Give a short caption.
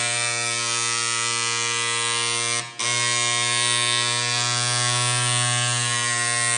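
PEQD-200E dot peen marking machine engraving a metal plate, its stylus pin hammering so fast that it makes a continuous buzz.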